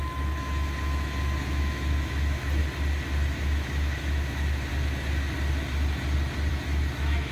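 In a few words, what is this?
train engine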